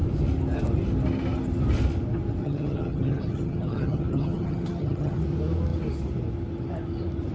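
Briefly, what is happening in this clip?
Inside a moving city bus: the engine and drivetrain give a steady low rumble with a humming tone, and voices talk faintly in the background.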